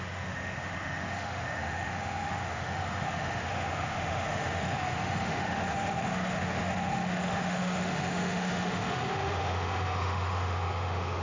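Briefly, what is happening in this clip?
Massey Ferguson tractor's diesel engine running steadily under load while pulling a Lemken tillage implement.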